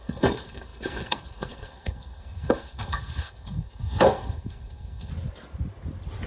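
Firewood being handled: split pieces and a log round knocking down on wood, several sharp wooden knocks, the loudest about three and a half seconds in as a round is stood on the chopping block.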